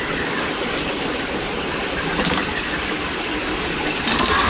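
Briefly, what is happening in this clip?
Kittens playing around a plastic PVC pipe tunnel and a wire cage panel.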